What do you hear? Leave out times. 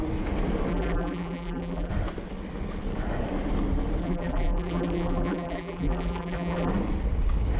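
Mountain bike ridden along a dirt trail: tyres rumbling over the ground, with scattered knocks and rattles from the bike.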